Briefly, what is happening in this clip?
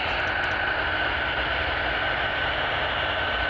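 F-35 Lightning II's Pratt & Whitney F135 turbofan at taxi power.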